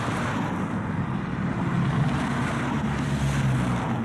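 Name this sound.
car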